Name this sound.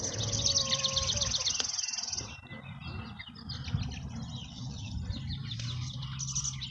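birds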